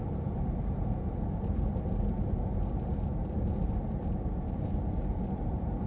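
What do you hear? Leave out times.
Car driving along a paved highway, heard from inside the cabin: a steady low rumble of tyre and engine noise.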